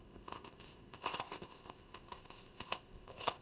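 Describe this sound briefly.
Handling of a clear plastic bauble half as a paper disc is pressed into it.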